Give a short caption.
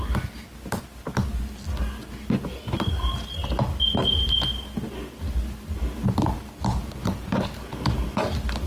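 Hands kneading and poking a lump of homemade slime, making irregular wet clicks and pops.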